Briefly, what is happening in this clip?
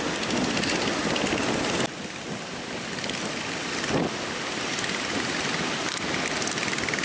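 Heavy surf breaking and rushing on the beach, with strong wind buffeting the microphone.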